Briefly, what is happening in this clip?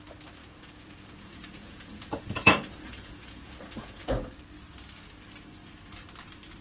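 Rice and spiced onions sizzling gently in a frying pan as a spatula stirs and turns them, scraping through the rice. There are a few sharp knocks of the spatula against the pan.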